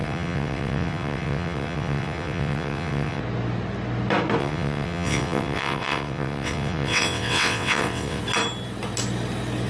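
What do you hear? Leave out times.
Steady low hum from the rolled-ice-cream machine's cold plate, with scattered sharp knocks and clinks of the glass soda bottle being handled over the steel plate.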